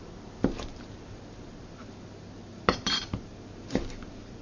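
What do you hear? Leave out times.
Kitchen knife slicing through a cooked chicken breast on a cutting board.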